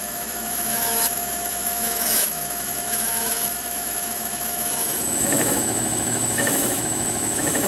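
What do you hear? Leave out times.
Table saw cutting kerf slots through a walnut block in three loud passes.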